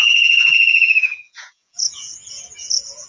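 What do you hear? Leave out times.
Birds calling.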